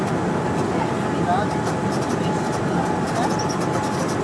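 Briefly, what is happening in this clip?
Jet airliner cabin noise on final approach: a steady rush of engines and airflow.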